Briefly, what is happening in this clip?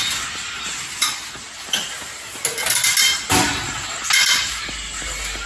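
Irregular metallic clanks and clinks, about eight sharp knocks with short ringing, as an engine hanging from an engine hoist is guided down into the engine bay.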